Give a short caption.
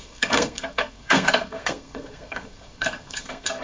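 Screwdriver work on a copier's plastic side cover: irregular clusters of small clicks and knocks as screws are turned out and handled.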